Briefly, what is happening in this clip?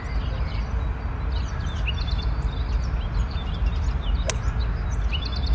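Outdoor ambience: assorted small birds chirping on and off over a steady low rumble.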